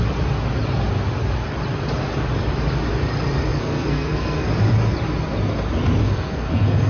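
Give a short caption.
Steady low rumble of street traffic.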